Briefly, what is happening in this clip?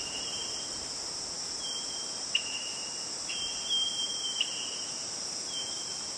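Steady high-pitched insect chorus, cricket-like.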